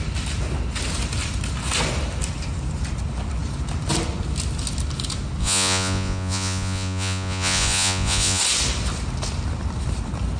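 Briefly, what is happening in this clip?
A sheet of paper being torn and crumpled by hand in a series of short rustling rips.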